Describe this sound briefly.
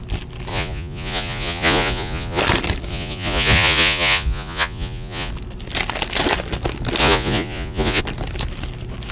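Foil trading-card pack wrappers being crinkled and torn open by hand close to the microphone, in irregular bursts.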